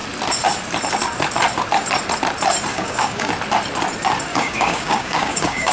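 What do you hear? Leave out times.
Hooves of a pair of carriage horses clip-clopping on a wet paved road, getting steadily louder as the carriage draws near.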